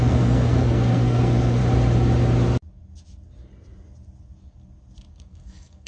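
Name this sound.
machine hum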